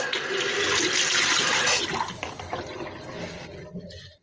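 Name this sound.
tap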